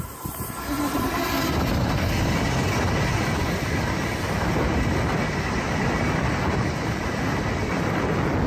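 c2c Class 357 Electrostar electric multiple unit passing close by, a rush of wheels on rail. It swells about one and a half seconds in and stays loud as the carriages go past.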